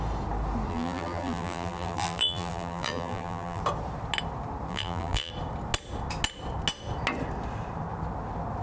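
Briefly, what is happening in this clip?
Hammer tapping a sleeve to drive a new front differential axle shaft oil seal into a Toyota 4Runner's differential housing.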